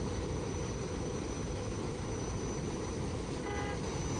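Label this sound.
train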